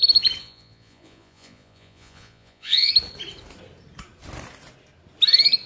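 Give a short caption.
A finch calling.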